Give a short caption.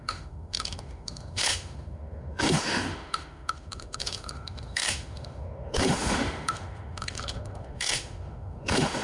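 Benelli M4 semi-automatic 12-gauge shotgun being fired one round at a time, with the metallic clack of shells being loaded and the action closing between shots.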